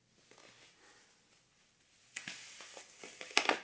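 Seamless tan nylon tights rustling against skin as they are gathered and drawn on over the foot and up the leg. The rustle is faint at first, grows louder about halfway through, and has a few sharper scratches near the end.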